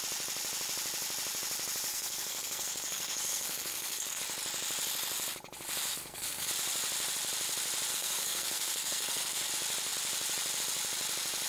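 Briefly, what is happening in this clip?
Air compressor running steadily with a strong hiss.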